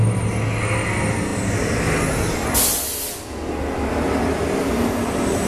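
Test Track ride vehicle rolling along its track with a steady low rumble and hum. A short burst of hissing noise comes about two and a half seconds in.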